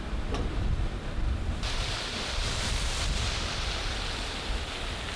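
Wind buffeting the microphone: a loud, uneven rumbling rush, with a brighter hiss joining about one and a half seconds in.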